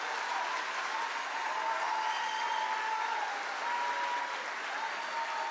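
Theatre audience applauding steadily, with a few long held calls or whistles rising above the clapping.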